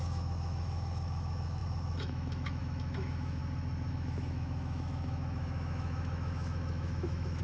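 A vehicle engine idling steadily, a low hum that doesn't change, with a few faint clicks of small metal parts being handled about two and a half seconds in.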